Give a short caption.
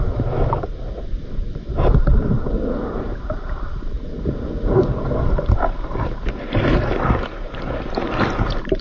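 Water noise around a diver's camera: a shifting rush with many scattered knocks and clicks.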